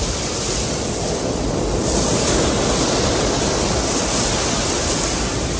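Sea waves washing onto a shore, a steady rush of surf that swells about one and a half seconds in.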